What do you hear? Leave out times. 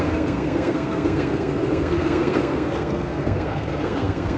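Wheeled suitcase rolling along a hard corridor floor, a steady rumble with a light clatter from the wheels.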